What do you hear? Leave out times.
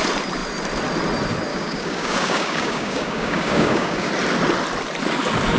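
Small waves washing onto a sandy beach, with wind buffeting the microphone.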